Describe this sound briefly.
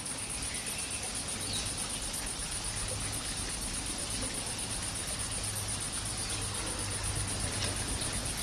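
Steady background ambience.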